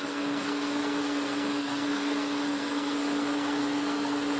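Electric mixer-grinder running at a steady speed while its lid is held down by hand: a constant motor whine over a whirring rush. Near the end it is switched off and the motor winds down.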